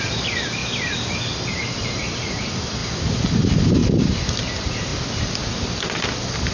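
Scissors snipping clear heat-shrink tubing, with a few sharp clicks of the blades about six seconds in. Birds chirp in the background early on with short falling calls, and a brief low rustling noise swells about three and a half seconds in.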